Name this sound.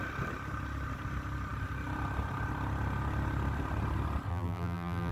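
vehicle engine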